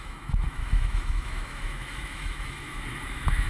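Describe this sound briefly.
Sliding down a groomed ski run.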